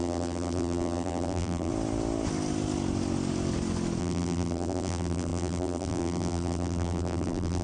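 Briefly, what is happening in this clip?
Voge 300 Rally's single-cylinder engine running under way on a dirt track, its note rising and falling with the throttle.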